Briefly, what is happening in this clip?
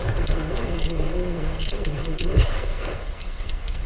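Metal carabiners and the bolted anchor chain clinking as the climber handles them at the top of a sport route, setting up the rope to rethread the anchor: scattered light clicks and jingles.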